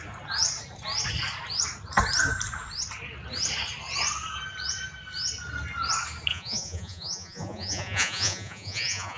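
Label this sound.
bird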